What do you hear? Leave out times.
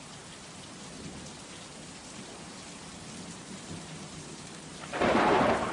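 Heavy, steady rain with thunder.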